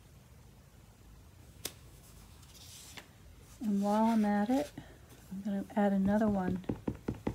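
A woman's voice in two short murmured phrases in the second half. Between them come light crafting noises of a clear acrylic stamp block and card stock being handled on a table: a single sharp tap about two seconds in, a brief paper rustle, and a quick run of clicks near the end.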